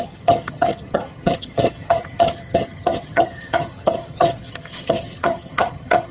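Wooden pestle pounding moistened spices in a wooden mortar, making a steady knock about three times a second.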